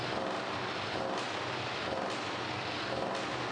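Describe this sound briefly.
Scania R560's 16-litre V8 diesel running through tall straight chrome exhaust stacks: a loud, steady rumble with repeated sharp crackles.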